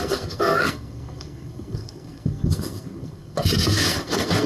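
Cardboard box being handled: scraping and rubbing of cardboard, a quieter stretch in the middle with a single click, then louder scraping and a few low bumps near the end.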